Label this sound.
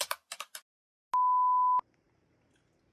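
typing clicks and beep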